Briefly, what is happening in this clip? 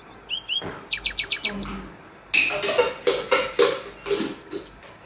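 A small bird chirping and twittering in short calls, over a rapid run of light clicks from a spoon scraping a tin and stirring in a bowl.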